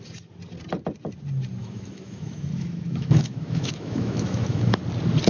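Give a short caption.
Sharp clicks and knocks of a carbon bike frame and tools being handled on a wooden workbench, over a low engine-like hum.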